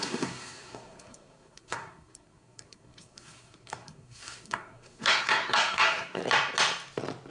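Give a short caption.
Makita biscuit joiner running with a shop vacuum pulling on its dust hose, cutting a slot into a plywood edge.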